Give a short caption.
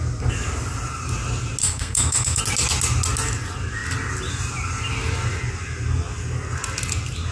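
Plastic toy kitchen pieces clicking and clattering as they are handled and set down beside a plastic tray.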